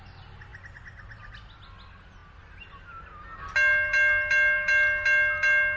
Overland Train to Melbourne, 8:45am, Littlehampton, South Australia, - Overland Train to Melbourne 8:45am
Every day the Overland Train between Adelaide & Melbourne passes here.
Mon, Wed & Fri it passes at about 8:45am heading east to Melbourne, Victoria.
On Tue, Thu & Sat it passes at about 4:45pm on it's way back to Adelaide.
I live about 600 metres from here.
AT-3032 stereo pair were set up on the South West corner of the T-Junction near the row of planted trees.
Recorded at 8:45am on Friday 5 September 2008